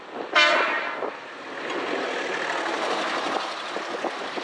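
A railcar's horn gives one short blast about half a second in. The approaching railcar then builds into a steady rushing noise, mixed with strong gusting wind and blowing snow.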